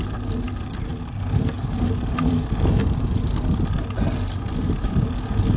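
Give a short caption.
Steady rumble of a road bicycle's tyres rolling on tarmac, with small irregular rattles, picked up through a camera mounted on the bike frame.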